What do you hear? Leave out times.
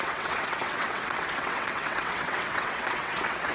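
A large audience clapping steadily and without a break, a long round of sustained applause.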